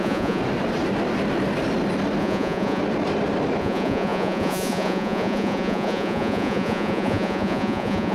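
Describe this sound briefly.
Vintage R9 subway cars pulling out of an underground station and passing close by.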